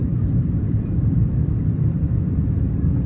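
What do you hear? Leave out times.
Cabin noise of a Boeing 737-800 with its CFM56-7B turbofans at high thrust, heard from a window seat by the wing: a steady, loud low rumble as the jet finishes its takeoff roll and climbs away.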